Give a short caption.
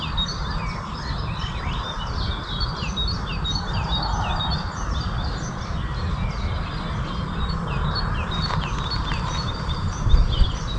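A chorus of many small birds chirping and twittering at dawn, over a steady low rumble.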